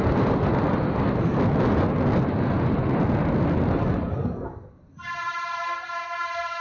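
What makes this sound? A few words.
wind noise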